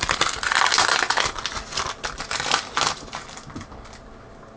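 Foil booster pack wrapper crinkling and crackling in the hands for about three seconds, then fading away.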